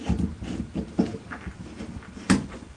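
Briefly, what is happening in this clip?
Scattered light clicks and knocks of sink drain-pipe parts being handled and pushed together by hand, with soft rustling of clothing in between.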